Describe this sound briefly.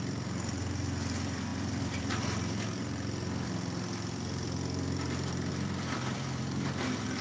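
Lawn mower engine running steadily.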